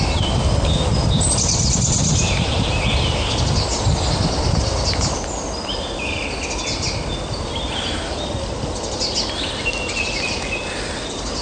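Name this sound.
songbird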